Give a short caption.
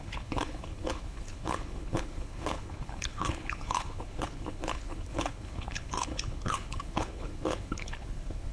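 Biting and chewing a frozen slab of shaved ice with passion fruit pulp.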